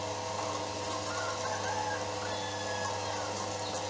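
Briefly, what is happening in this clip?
Macaroni extruder machine running steadily, its motor and feed screw giving an even mechanical hum while dough is pushed through the die.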